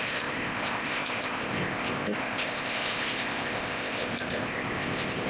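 A Jack Russell–Chihuahua mix eating from its bowl: a few sharp crunches of chewing over a steady hiss, two of them close together past the middle.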